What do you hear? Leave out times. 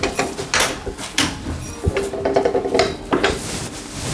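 Clanking and rattling metal of a hand-operated plastic injection moulding press: the lever pulled down and the mould's screw clamp worked open.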